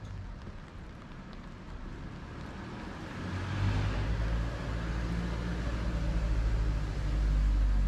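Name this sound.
vehicle engine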